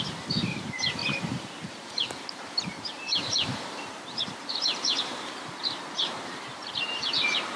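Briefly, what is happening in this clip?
Small songbirds chirping faintly in repeated bursts of short high notes.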